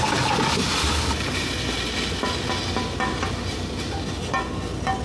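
Chicken pieces sizzling in a hot frying pan as a spatula stirs and scrapes them. The sizzle is strongest at first and fades, and a few sharp taps of the spatula on the pan come in the second half as the chicken is scraped out of the tipped pan into a pot.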